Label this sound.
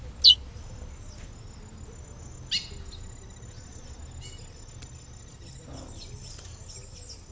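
seed finch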